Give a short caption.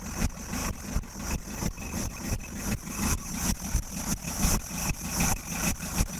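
A moored wooden fishing boat's inboard engine idling steadily.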